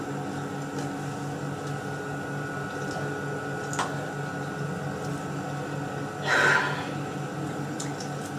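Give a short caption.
Pieces of meat being turned over with a fork on a grill pan's wire rack: a few light metal clinks and one short scrape, over a steady kitchen hum.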